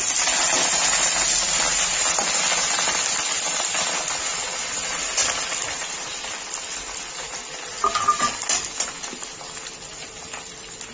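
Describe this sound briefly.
Mustard seeds crackling and popping in hot oil in an aluminium wok for a tempering, with a metal slotted ladle stirring and scraping.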